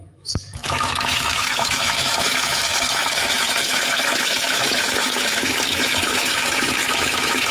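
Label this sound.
water tap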